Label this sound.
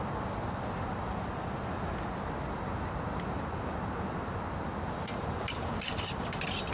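sword blades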